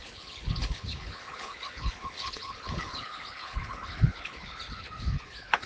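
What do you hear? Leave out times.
Birds chirping and calling.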